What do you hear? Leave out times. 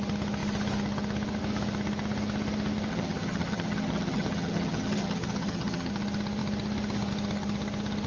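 Engine-driven rice threshing machine running steadily while threshing, a loud, even engine hum with the shaking of the thresher and its straw sieve.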